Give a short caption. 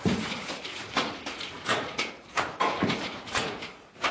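Nunchaku striking ping pong balls.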